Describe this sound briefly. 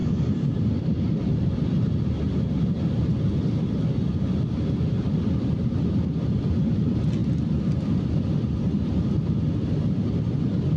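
Jet airliner heard from inside the cabin during takeoff and climb: a steady, loud low noise of the engines and rushing air.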